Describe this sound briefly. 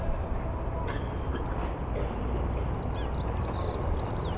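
Outdoor ambience between gun shots: indistinct murmur of onlookers' voices with birds chirping.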